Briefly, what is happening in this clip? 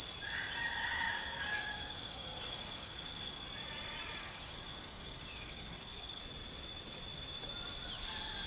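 Steady, high-pitched drone of an insect chorus in tropical swamp forest.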